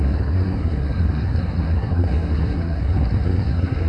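A steady low mechanical hum with a rushing hiss over it, running evenly without change.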